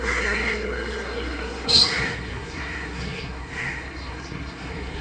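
Crows cawing repeatedly in short calls, with one sharp, louder sound about one and a half seconds in.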